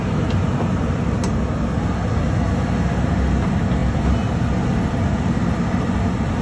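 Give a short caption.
Steady, loud background noise of a busy street tea stall, with a few light clinks of metal utensils.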